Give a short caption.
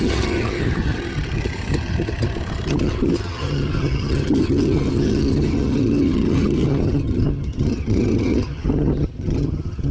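Dirt bike engine revving up and down while riding over rough moorland, with frequent knocks and rattles from the bike jolting over the ground.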